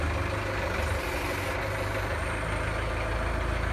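Heli forklift engine running steadily at idle, a constant low engine rumble.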